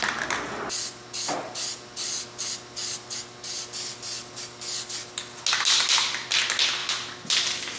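Aerosol rattle can of Rust-Oleum satin oil-based paint hissing in a run of short, quick bursts, then one longer burst about five and a half seconds in: light mist coats laid over a stencil, each allowed to flash off.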